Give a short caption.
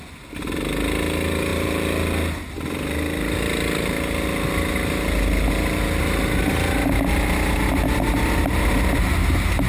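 Kart engine at full race use, its pitch climbing as it accelerates down the straights and falling away each time the throttle is lifted for a corner, several times over, with a steady low rumble underneath.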